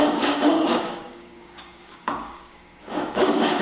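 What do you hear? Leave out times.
Fine-toothed razor saw cutting a small wooden part in a miter box, trimming it to 45 degrees with quick short strokes.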